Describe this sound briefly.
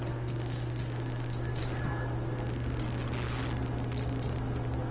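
A low, steady electrical hum with faint, irregular clicks and taps from a stylus on a Wacom graphics tablet as the Liquify brush is dragged.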